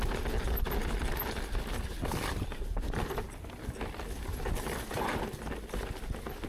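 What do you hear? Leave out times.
ProPain Ekano 2 mountain bike riding down a rocky trail: tyres knocking over rocks and the bike clattering in irregular, closely spaced knocks over a steady low rumble of ground and wind noise.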